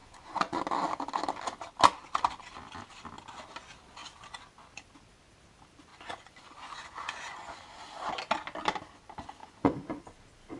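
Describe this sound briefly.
Hands handling a cardboard gift box: cardboard rubbing and scraping, flaps being opened and a glass liqueur bottle slid out of the box, with scattered sharp clicks.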